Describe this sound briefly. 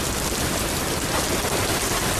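Steady rain hissing onto the sea.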